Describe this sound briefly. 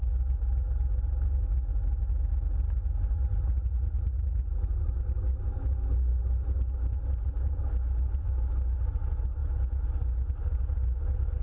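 1907 Diatto A. Clément 25/35HP engine running steadily as the open car drives along at road speed, under a heavy low rumble of wind on the microphone.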